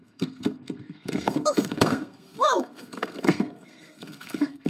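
Knocks and thuds of small plastic toy figures being handled and set down on a wooden table, with a few short high vocal sounds that slide up and down around the middle.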